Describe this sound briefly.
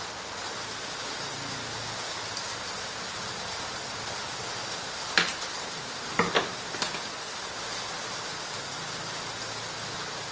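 Steady rushing background noise.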